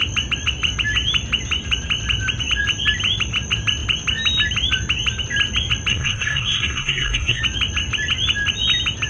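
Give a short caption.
Night chorus of many coquí frogs, their two-note "co-quí" calls overlapping densely and repeating without a break, over a steady high-pitched tone.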